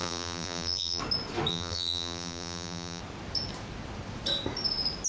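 Red siskins in a cage giving short, high chirps at irregular intervals, several coming close together near the end.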